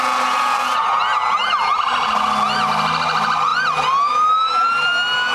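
Sirens of several fire and rescue vehicles sounding at once: overlapping wails and quicker up-and-down whoops, with a rapid warble about two and a half seconds in and a new long rising wail starting about three and a half seconds in.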